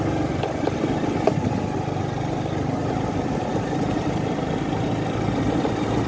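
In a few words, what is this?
engine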